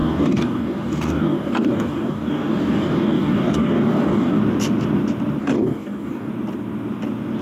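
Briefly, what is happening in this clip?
Steady low rumble of a car heard from inside its cabin.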